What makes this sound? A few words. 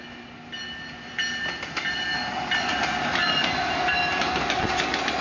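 freight train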